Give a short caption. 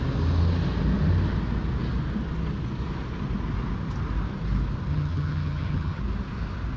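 Motorbike engine running on the move, its pitch stepping up and down, over road and wind noise.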